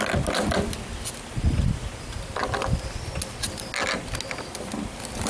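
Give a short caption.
Shape-puzzle pieces knocking and scraping on the board as a green-winged macaw picks them up with its beak and drops them into their cut-outs: irregular clicks and knocks, with a few louder scraping sounds.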